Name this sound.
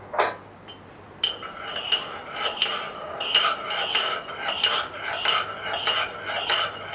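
spoon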